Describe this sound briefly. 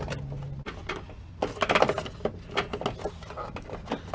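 Irregular clicks, clacks and light knocks of plastic clips, connectors and metal parts being unclipped and handled while an engine bay is stripped.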